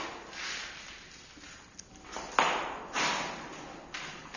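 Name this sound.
footsteps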